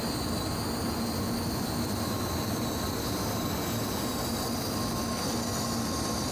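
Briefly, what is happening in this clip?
N700-series Shinkansen train standing at the platform, its onboard equipment giving a steady low hum with several constant high-pitched whines.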